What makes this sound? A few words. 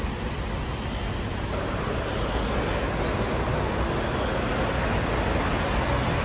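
road traffic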